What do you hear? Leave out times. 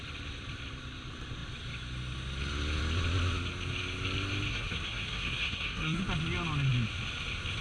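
Kawasaki ZRX1200 inline-four engine running as the motorcycle rides along, with steady wind rush on the microphone.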